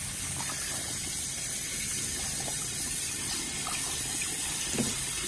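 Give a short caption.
Soft drips and small handling noises at a salon shampoo bowl.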